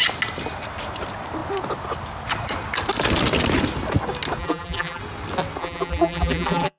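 A wooden screen-door gate to a chicken run knocking and rattling as it is handled, with a cluster of sharp knocks in the middle, footsteps on leaf-strewn ground and chickens clucking. The sound cuts off abruptly near the end.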